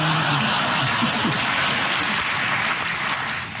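Studio audience applauding and laughing, easing off just before the end.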